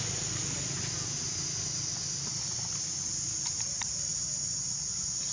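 Steady high-pitched chirring of insects, with one sharp click about four seconds in.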